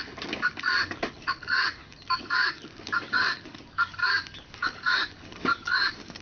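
Domestic fowl calling over and over in short harsh calls, close to two a second, with a couple of sharp cracks from the wood fire.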